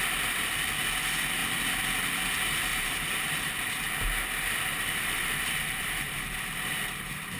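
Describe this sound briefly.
Vespa PX200 scooter's two-stroke single-cylinder engine running on the move, mixed with wind noise on the microphone.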